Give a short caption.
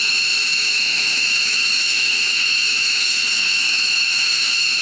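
F-15J Eagle fighter's twin turbofan jet engines running steadily on the ground after start, with a loud, high-pitched whine that holds one pitch throughout.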